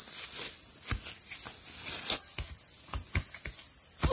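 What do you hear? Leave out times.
Steady high-pitched insect trill.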